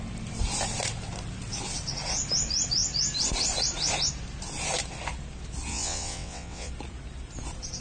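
A hand mixes grated beetroot into dry roasted-gram flour and rice flour in a metal vessel, making rustling and scraping strokes, with a sharp scrape or knock about a second in. About one and a half seconds in, a bird calls a fast run of about a dozen high chirps, roughly five a second, lasting about two and a half seconds.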